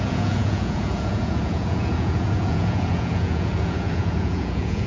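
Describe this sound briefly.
Freight train rolling past with a steady rumble of steel wheels on rail and a low hum.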